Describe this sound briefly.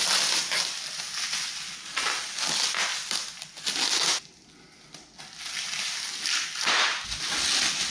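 Plastic packaging wrap crinkling and rustling as it is pulled off and unwound by hand, in irregular crackly bursts.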